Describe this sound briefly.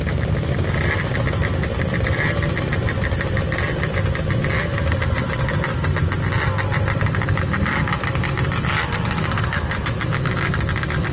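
Several classic motorcycle engines idling together in a queue, with a throttle blipped now and then.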